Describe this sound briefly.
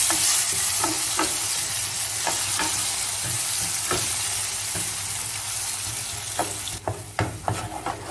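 Minced garlic frying gently in oil in a nonstick pan, stirred with a wooden spatula.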